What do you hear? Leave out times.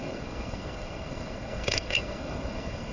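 Metal scissors snipping through looped strands of wool yarn to open up a pompom. A few short, faint snips.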